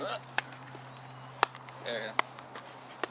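A hacky sack being kicked around: a few sharp taps at irregular intervals, roughly a second apart, the loudest about halfway through, with short snatches of voices between them.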